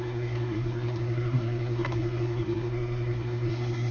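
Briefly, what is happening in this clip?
Steady low electrical hum, with scattered faint clicks of a computer keyboard and mouse.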